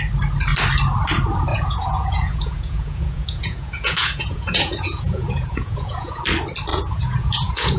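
Cats crunching dry kibble: faint, irregular sharp crunches and clicks over a low steady hum.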